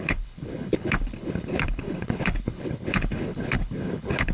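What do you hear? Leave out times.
Wooden model of Bessler's weight-driven wheel turning.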